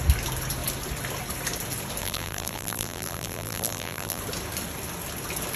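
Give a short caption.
Steady rain falling on a garden pond and wet stones: a dense, even patter of drops splashing on water and hard surfaces.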